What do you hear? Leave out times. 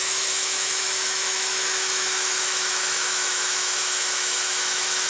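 Handheld belt sander clamped upside down in a vise, running at a steady speed with a steady hum and a high whine, while a plastic wingtip adaptor is held against the belt to shape its edge.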